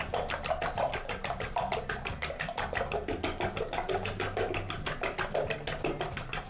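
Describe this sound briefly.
A fork beating eggs in a glass bowl: rapid, even clicks of the tines against the glass, kept up without a break.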